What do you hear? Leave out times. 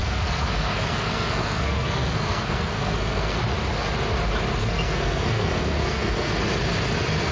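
Steady city street traffic: a continuous stream of motor scooters and motorcycles passing, with an occasional car, making an unbroken engine-and-tyre rumble that is heaviest in the low end.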